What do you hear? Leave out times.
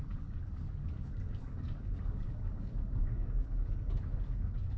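Food sizzling on a gas stovetop: a steady crackle with many scattered small pops over a low rumble.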